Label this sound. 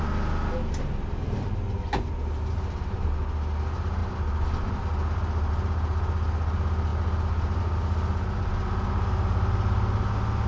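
bus engine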